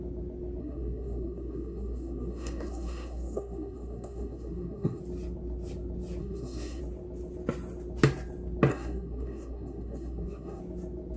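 Cornbread batter being tipped and scraped out of a stainless steel mixer bowl into a glass baking dish: faint rubbing and scraping with a few light knocks of the bowl against the dish, the sharpest two late on, over a steady low hum.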